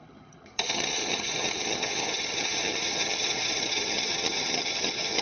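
Flux-core wire-feed welding arc striking about half a second in, then a steady, even sizzle as a smooth bead is laid with the wire speed and voltage set about right.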